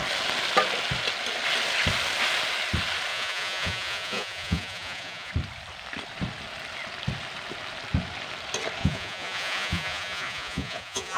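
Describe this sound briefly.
Sliced onions and wet ground spice paste sizzling in hot oil in a kadai, with a metal spatula scraping and knocking against the pan as it is stirred.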